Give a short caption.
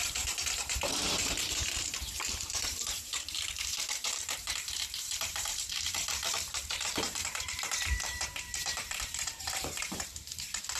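Long-handled brooms scraping and scratching across a stone floor in a steady run of dry ticks.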